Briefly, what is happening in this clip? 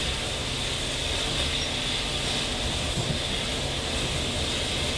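Steady running noise heard inside a Taiwan Railway non-air-conditioned ordinary-train coach (SPK32700 type) in motion.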